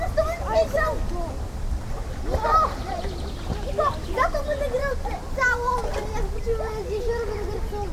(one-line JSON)
{"title": "Choczewo, Polska - pier at Choczewskie lake", "date": "2019-06-15 12:05:00", "description": "kids playing in the lake at the public beach in Choczewo. one kid trying to make a somersault but scared to actually make the move. other kids cheering for him. in the end he jumps into the water but fails to make the stunt. (roland r-07)", "latitude": "54.74", "longitude": "17.93", "timezone": "GMT+1"}